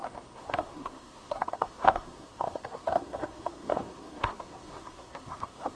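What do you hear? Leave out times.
Scattered light clicks and taps of a screwdriver and small bolts with washers against the plastic housing of a riding-mower CVT transaxle, as the top bolts are fitted during reassembly.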